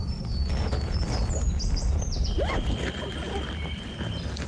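Outdoor ambience of birds chirping, with short high whistled notes and one longer held note midway, over a steady low rumble.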